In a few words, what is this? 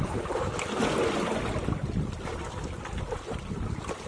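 sea waves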